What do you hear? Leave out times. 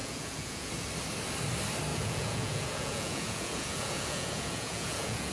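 Pressure-washer lances spraying water jets onto a car's bodywork: a steady, continuous rush of spray and pump noise.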